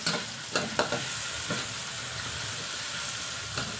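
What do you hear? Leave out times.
Chopped garlic and onion sizzling in hot oil in a pan, with a steady hiss, while a spatula stirs them, scraping and clicking against the pan.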